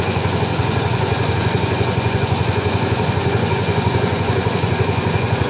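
An engine running steadily at idle, with a fast even low pulse.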